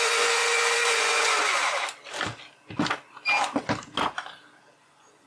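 Craftsman cordless drill running steadily, turning a tap that cuts teeth into an M8 bolt held in a 3D-printed hobbed bolt jig; the motor winds down and stops about one and a half seconds in. A few sharp clicks and knocks follow as the jig and drill are handled.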